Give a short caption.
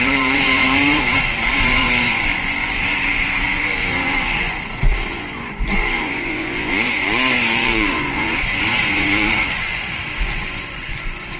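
Motocross dirt bike engine, heard from the bike being ridden, revving up and dropping back over and over as the throttle opens and closes around the track.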